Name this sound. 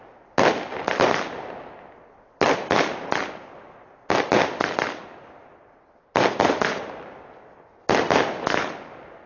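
fireworks battery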